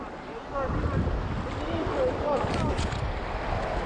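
Shallow surf washing over the sand, with wind buffeting the microphone. Faint, broken voices call out in the background, and there is a single short click about three seconds in.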